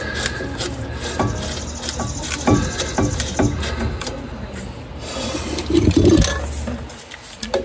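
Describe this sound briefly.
Rubbing and scraping of hand tools against a truck's front disc-brake caliper.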